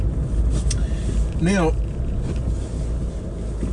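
Car engine and road noise heard inside the cabin while driving: a steady low rumble.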